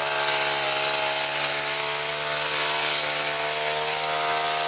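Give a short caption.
Four-stroke GX50-clone engine on a multi-tool running near full throttle, driving a pole hedge trimmer head that chatters as it cuts through brambles.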